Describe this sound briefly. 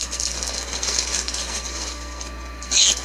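Crinkling and rustling of a small plastic toy wrapper being handled and opened.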